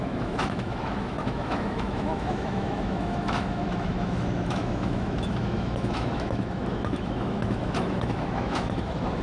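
Sharp cracks and knocks at irregular intervals from baseball practice, balls being hit and caught. Under them run distant voices and a steady stadium hum.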